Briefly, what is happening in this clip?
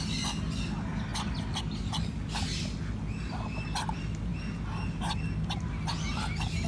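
Birds giving many short, scattered calls over a steady low hum.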